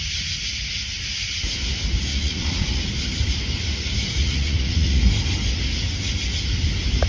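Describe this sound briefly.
Night-time forest ambience: a steady, high-pitched chorus of night insects over a low rumble that swells and fades.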